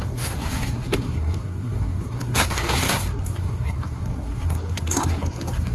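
Swing-set chains clinking and rattling as a child hangs and sways on a trapeze bar, with a scuff on gravel about two and a half seconds in, over a steady low rumble.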